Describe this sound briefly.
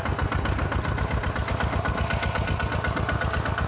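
Kubota single-cylinder diesel engine of a two-wheel walking tractor running steadily under load, with an even, rapid firing beat, as it pulls a disc plough through a flooded rice paddy.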